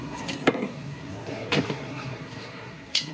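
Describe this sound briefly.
A metal bar scraping and rubbing against a scrap car radiator as it is pried apart.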